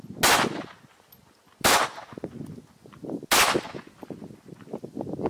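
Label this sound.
pistol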